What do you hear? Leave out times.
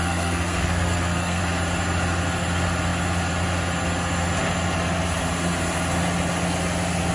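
The 74-hp Deutz diesel engine of a Baker Blue Streak 3674D portable band sawmill runs steadily at a constant pitch while the band blade saws lengthwise through a log.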